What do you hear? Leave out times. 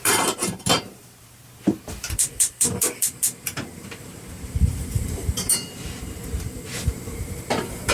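Kitchen work in a caravan: dishes clinking.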